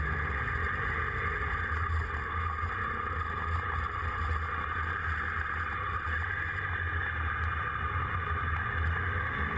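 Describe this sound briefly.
Motorcycle engine running on the move, with heavy wind rumble on the microphone.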